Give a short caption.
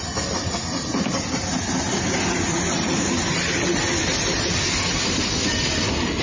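Narrow-gauge steam locomotive approaching and passing close by.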